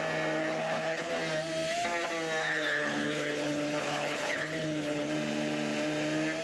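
Pneumatic die grinder running at speed and cutting fiberglass: a steady high whine whose pitch wavers slightly as the bit bears into the material. It cuts off suddenly at the end.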